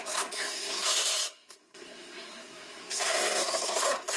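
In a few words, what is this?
drill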